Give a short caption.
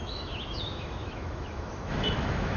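City traffic rumbling with birds chirping over it, fading in from silence.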